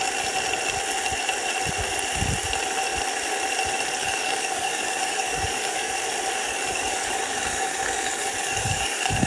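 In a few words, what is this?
motor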